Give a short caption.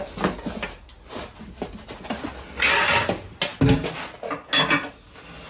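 Manual tire changer's steel mount bar being levered around the center post to walk the tire bead onto the wheel: metal scraping and clanking.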